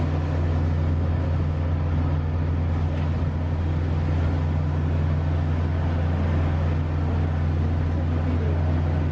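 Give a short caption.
Diesel engine of a heavy work vehicle running steadily, a loud low hum that holds the same pitch throughout.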